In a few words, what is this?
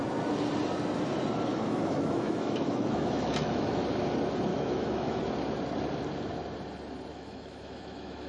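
train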